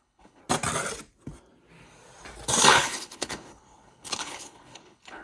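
A large cardboard shipping box being opened by hand: its flaps are folded back and rub and scrape against each other and the packing, in several short rustling bursts, the loudest about two and a half seconds in.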